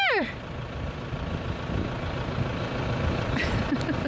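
Steady low engine hum running in the background, with a few faint clicks near the end.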